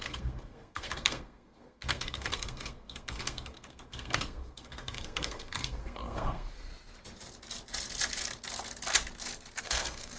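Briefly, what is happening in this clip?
Typing on a computer keyboard: quick runs of key clicks broken by short pauses, fairly faint.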